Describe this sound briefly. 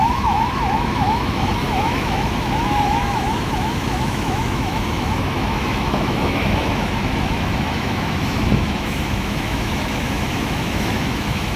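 Diesel engines of pick-and-carry mobile cranes running steadily under load as they hoist a steel coil.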